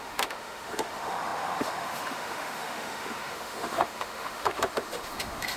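Car wiring harness being pulled out of the engine bay by hand: plastic connectors and taped wires clicking and knocking against the bodywork, with a stretch of rustling scraping in the middle.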